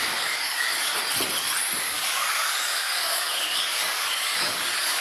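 Electric 1/10-scale off-road RC buggies (Associated B44) running hard: the motors and drivetrains whine, rising and falling in pitch with throttle. There are a few short thumps, one near the end.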